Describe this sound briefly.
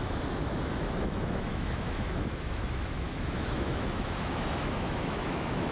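Heavy storm surf breaking and foaming against rocky sea cliffs in a continuous rush. Strong wind buffets the microphone with a low rumble.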